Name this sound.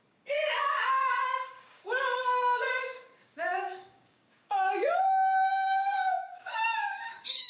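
singing voice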